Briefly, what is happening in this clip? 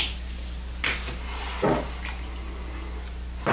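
Hands slapping and patting aftershave onto a freshly shaved face: irregular sharp slaps.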